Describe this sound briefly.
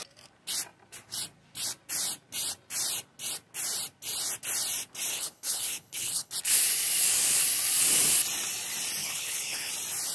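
Aerosol spray paint can hissing as paint is sprayed.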